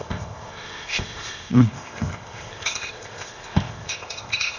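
A person eating: a fork clicking and scraping lightly on a plate, with a few low mouth sounds, the loudest a short low "mm" about one and a half seconds in.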